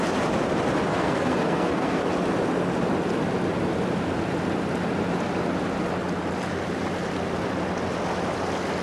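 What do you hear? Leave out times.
Ocean surf washing against a rock jetty.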